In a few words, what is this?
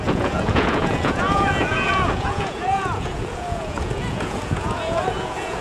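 shouting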